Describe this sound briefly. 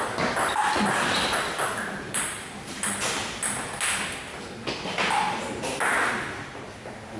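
Table tennis rally: the ball clicks sharply off the bats and the table in quick succession.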